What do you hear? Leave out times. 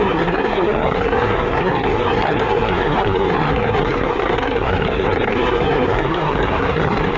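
Brushless motors and propellers of a small 180-size racing quadcopter whining steadily over a rushing noise, the pitch wavering up and down as the throttle changes.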